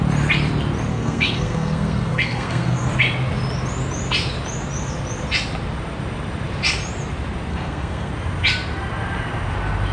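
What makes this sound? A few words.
jacamar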